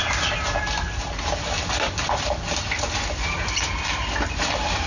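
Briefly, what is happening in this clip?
A rat struggling in a glass tank of water under a layer of floating white beads.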